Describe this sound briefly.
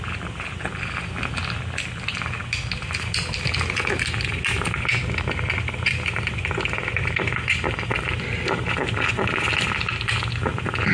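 Calico kitten eating cat food from a ceramic dish: faint, quick clicks of chewing.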